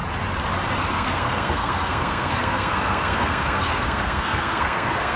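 Fire engine's diesel engine running with the steady rumble of street traffic, with two brief high squeaks about halfway through.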